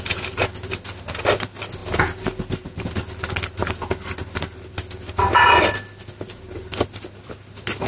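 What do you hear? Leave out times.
Six-week-old kitten crunching dry kibble from a stainless steel bowl: a run of small, irregular crunches and clicks.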